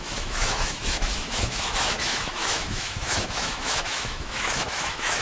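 Blackboard duster wiping chalk off a blackboard in rapid, rhythmic back-and-forth rubbing strokes.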